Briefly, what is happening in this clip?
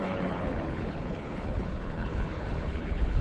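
Wind buffeting the microphone over a faint, steady motor drone.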